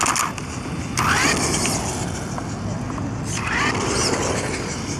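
Traxxas Rustler RC buggy, converted to a brushless motor, driving off. A short rushing noise comes just after the start, then the motor whines upward in pitch in two short bursts of acceleration, about a second in and again about three and a half seconds in.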